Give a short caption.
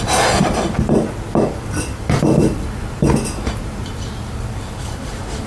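Chinese cleaver cutting through the fat of a raw steak and knocking on a bamboo cutting board.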